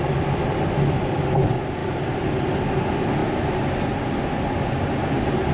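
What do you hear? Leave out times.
Steady tyre and road noise inside a Tesla Model X cabin at road speed.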